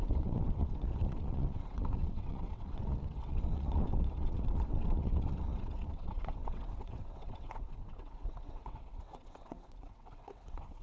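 Mountain bike rolling over a rocky dirt trail: tyres crunching on loose stones and the bike rattling over the rocks. Wind rumbles on the microphone and eases about halfway through, leaving scattered sharper clicks and knocks.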